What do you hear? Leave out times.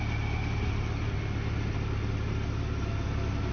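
Engine of a ride-on miniature railway locomotive running steadily as the train travels along the track, a constant low drone with faint whining tones that drift slowly up and down in pitch.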